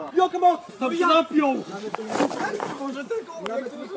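Men's voices talking; speech only.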